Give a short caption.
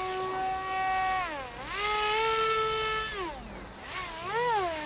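Electric motor and propeller of a HobbyKing Mad Bird RC foam plane in flight: a steady buzzing whine whose pitch repeatedly drops and rises.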